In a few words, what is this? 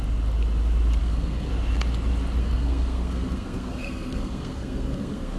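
rumble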